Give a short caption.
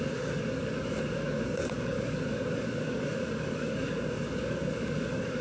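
Steady background room hum and hiss.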